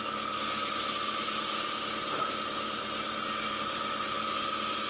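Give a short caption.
Band sawmill running steadily while acacia logs are fed through the blade, with a constant high whine over the motor's hum.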